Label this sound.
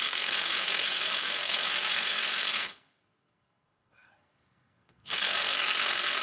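impact wrench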